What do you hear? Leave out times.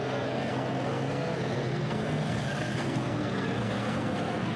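A pack of IMCA modified race cars with V8 engines running at racing speed on a dirt oval. Several engines run together in a loud, continuous drone with wavering pitch, swelling and fading as the cars come by.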